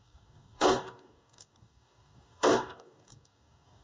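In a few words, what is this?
revolver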